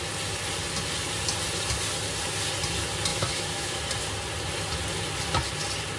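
Sour pork (naem) and vegetables sizzling as they are stir-fried in a pan, with the spatula knocking and scraping against the pan now and then, over a low steady rumble.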